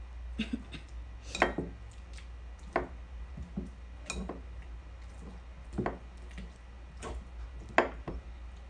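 Boiled bananas being mashed in a glass bowl: a soft squishing, with an utensil knocking and clinking against the glass at irregular intervals of a second or so, two of the knocks sharper than the rest. A low steady hum lies underneath.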